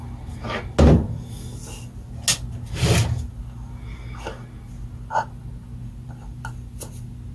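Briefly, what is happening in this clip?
Small plastic model display-stand parts handled and fitted into their base.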